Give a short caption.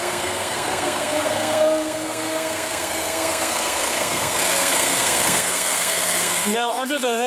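2016 Volvo XC90's 2.0 L supercharged and turbocharged four-cylinder idling, under a steady hiss of outdoor noise.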